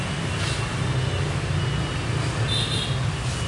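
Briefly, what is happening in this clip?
Steady low rumbling background noise.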